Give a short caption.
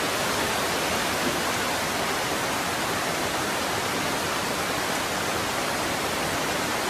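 Muddy flash-flood water rushing: a steady roar of noise with a heavy low rumble, like wind on the microphone.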